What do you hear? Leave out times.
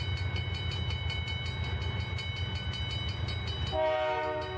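Canadian Pacific freight train's diesel locomotives rumbling slowly past.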